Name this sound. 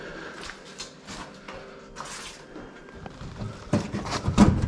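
clatter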